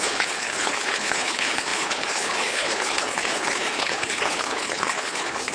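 Audience applauding: many people clapping together in a dense, steady patter, easing a little near the end.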